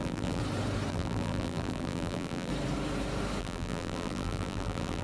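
Steady low hum and hiss of the shop's aquarium systems running: many tank pumps, filters and lights together, with a faint watery wash.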